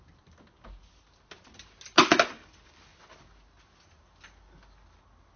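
A uPVC door, its hinge pins out, being handled and swung open: a few light clicks and knocks, then a loud, brief clatter of several knocks about two seconds in.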